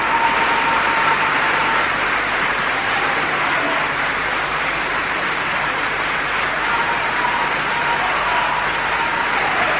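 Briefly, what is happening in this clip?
A large theatre audience applauding steadily, greeting the tenor soloist as he comes on stage.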